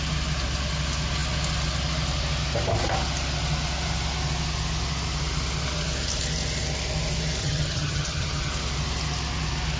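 Boondi batter dripping from a perforated ladle into hot oil in a steel kadai, the oil sizzling steadily as the droplets fry. A brief clink of the spoon tapping the ladle comes about two and a half seconds in.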